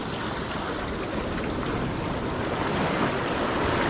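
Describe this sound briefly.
Ocean surf washing over and around shoreline rocks, with wind on the microphone.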